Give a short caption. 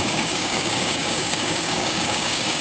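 Water and live fish gushing steadily out of a fish-stocking truck's discharge chute and splashing into a lake.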